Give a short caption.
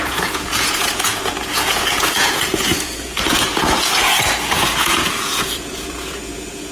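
Cardboard box and packaging insert being handled during unpacking: irregular rustling, scraping and sliding of card.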